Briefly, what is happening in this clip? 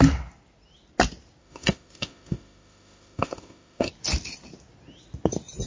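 Batoning firewood: a wooden baton knocking the spine of a knife down through an upright log resting on a stump. About a dozen sharp wooden knocks at an uneven pace.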